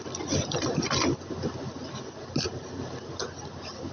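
Fingers crushing pieces of multani mitti (fuller's earth) clay against a steel plate close to the microphone. A quick run of crunchy crackles in the first second and a half, then a few isolated crisp snaps, the sharpest a little past halfway.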